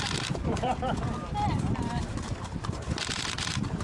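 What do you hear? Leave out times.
Racehorses walking on a sandy path, their hoofbeats mixed with several short bursts of hissing noise and people talking in the background.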